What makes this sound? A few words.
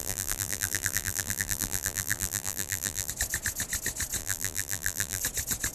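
hands rubbing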